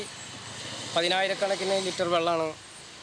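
A man speaking Malayalam, with a steady low motor-vehicle sound behind him that fades out about two and a half seconds in.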